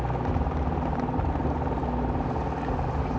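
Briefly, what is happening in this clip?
Boat motor running steadily as the boat moves slowly across the water, an even hum with no change in speed.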